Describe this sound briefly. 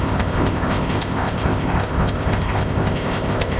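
Metso 130 jaw crusher running under load, crushing blasted limestone: a steady heavy rumble of the machine with a constant clatter and knocking of rock breaking and tumbling in the crushing chamber and feeder.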